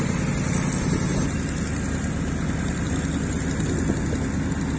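An engine running steadily, a constant low drone with a hiss over it.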